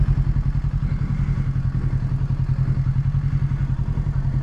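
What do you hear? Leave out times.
Motorcycle engine running under way, heard through the helmet microphone with heavy wind noise and the engine note gliding up and down with the throttle. After an abrupt cut it runs lower and quieter at low speed.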